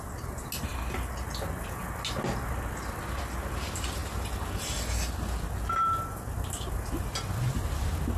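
Tableware clicking now and then as a meal is eaten: chopsticks and a spoon tapping against bowls and plates, with one brighter ringing clink about five and a half seconds in, over a low steady hum.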